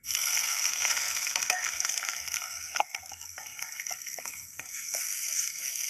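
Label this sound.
frying onions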